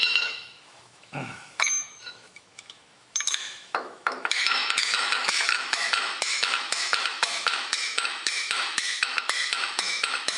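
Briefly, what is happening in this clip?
Hand tools clinking against the steel fittings of a tractor hydraulic line as an adjustable wrench works the fitting loose. There are a few separate metallic knocks first.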